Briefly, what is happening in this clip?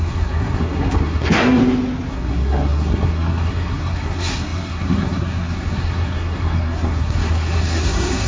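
Heavy diesel dump truck engines running steadily at low revs.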